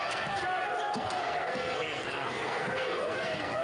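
Basketball dribbled on a hardwood court during live play, with voices carrying in the arena.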